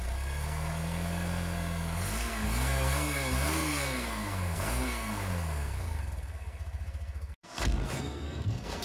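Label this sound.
motorcycle engine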